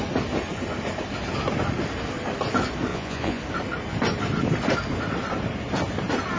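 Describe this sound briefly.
Pakistan Railways passenger coach rolling over station points and rail joints, heard at an open coach window: a steady rumble broken by irregular wheel knocks.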